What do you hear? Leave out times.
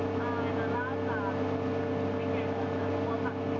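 A DUKW amphibious vehicle's engine running steadily while the vehicle cruises afloat: a constant, even drone with a strong hum.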